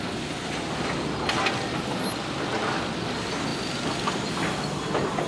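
Steady din of woodworking mill machinery and chain conveyors running, with scattered sharp knocks and clatters of lumber boards, the loudest about one and a half seconds in.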